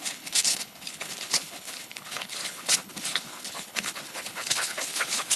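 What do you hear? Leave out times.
Irish red and white setter panting as it works through leafy undergrowth, its moving body brushing and crackling the plants and twigs.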